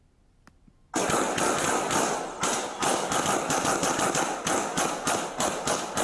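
Police officers' handguns firing a rapid, near-continuous volley of many shots, starting about a second in and lasting about five seconds before thinning out, picked up by an officer's body camera.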